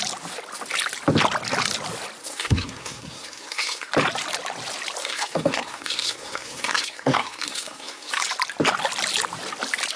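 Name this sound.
canoe paddling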